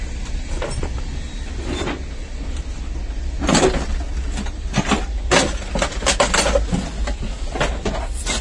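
Rummaging through boxes of old vehicle parts: scattered knocks, clunks and rustles as cardboard boxes and loose parts are moved about, busiest in the second half, over a steady low rumble.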